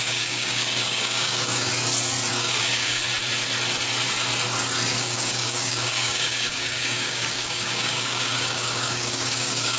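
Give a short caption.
Edited run of knife-making workshop sounds. It opens with a steady machine hum at the forge, which cuts off suddenly. A quieter stretch follows with a steady whine and a quick series of light taps.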